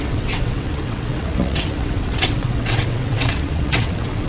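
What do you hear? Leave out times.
Kitchen knife cutting through a small tomato held in the hand.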